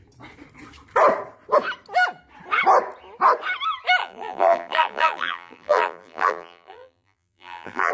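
A dog barking over and over in short bursts, with a brief pause about seven seconds in.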